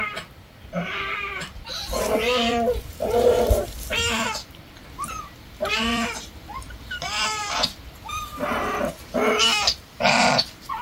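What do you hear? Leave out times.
Mother cat meowing again and again, about a dozen short calls that rise and fall in pitch, scolding her kittens.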